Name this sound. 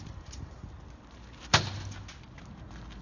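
ice impact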